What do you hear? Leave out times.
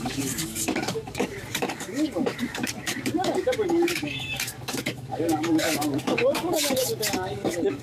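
A knife chopping fish into pieces on a wooden chopping block: many sharp, irregular strikes, with voices talking in the background.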